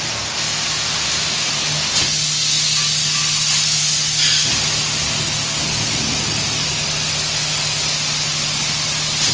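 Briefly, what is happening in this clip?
Polyurethane spray-foam gun hissing steadily as it sprays insulation foam, over a steady low hum.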